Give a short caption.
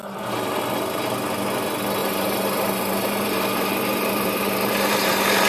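Light knocks of wooden parts being handled.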